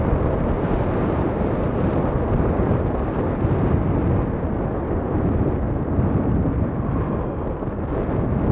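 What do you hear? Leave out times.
Wind buffeting the microphone of a camera riding on a moving recumbent bike.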